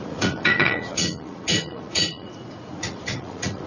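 Hand hammer forging red-hot iron on an anvil: heavy blows about every half second, each with a short metallic ring, then lighter, quicker taps in the second half.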